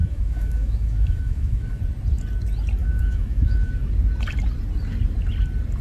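Low, steady rumble of wind buffeting the microphone, with a faint high note repeating evenly about three times a second from a small calling creature, bird or insect.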